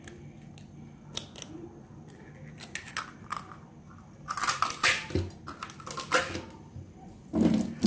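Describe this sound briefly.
Eggs being cracked against a hard edge for separating: a few sharp knocks of shell.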